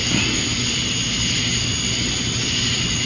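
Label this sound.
insects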